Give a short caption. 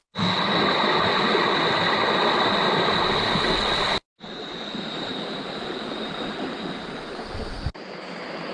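Creek water flowing steadily.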